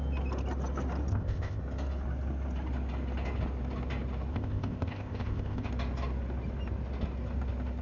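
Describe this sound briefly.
Heavy diesel earthmoving machinery running steadily with a deep hum.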